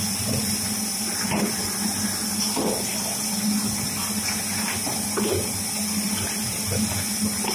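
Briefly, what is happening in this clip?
Manual glass-bottle rinsing machine running: a steady hiss from its spray nozzles over a low hum, with frequent irregular clinks and knocks of glass bottles being set onto and lifted off the nozzles.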